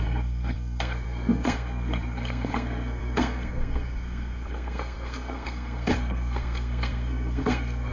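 A steady low hum with about half a dozen short, sharp clicks scattered through it.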